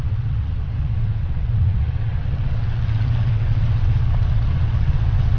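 TasRail TR-class diesel-electric locomotives running under power, a steady low engine drone that grows gradually louder as the train approaches. A hiss of rolling noise rises with it in the second half.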